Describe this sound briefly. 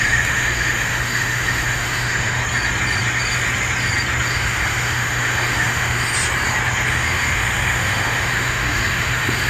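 ESU LokSound decoder in an N scale Alco C420 model locomotive playing a diesel engine sound through the model's small speaker as the locomotive runs.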